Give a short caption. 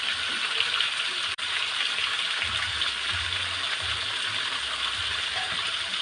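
Patin catfish pieces and sautéed spices sizzling in hot oil in a wok, a steady crackling hiss.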